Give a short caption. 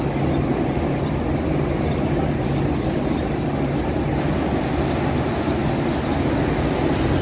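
Steady rushing background noise with a low hum underneath.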